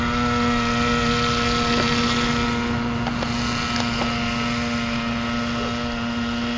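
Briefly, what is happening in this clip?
Radio-controlled nitro boat's small two-stroke glow engine running at high revs, a steady high-pitched buzz.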